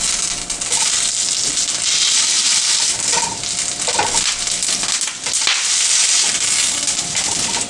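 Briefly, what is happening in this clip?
Hot oil sizzling in a square nonstick frying pan as fried hash browns are lifted out with a nylon slotted spatula, with scrapes and taps of the spatula on the pan.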